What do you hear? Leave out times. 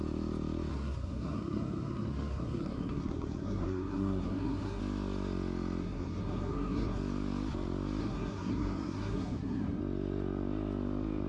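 Yamaha WR250R's single-cylinder four-stroke engine running under way, its note rising and falling with the throttle, with a few brief dips.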